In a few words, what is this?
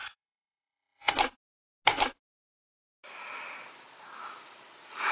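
chewing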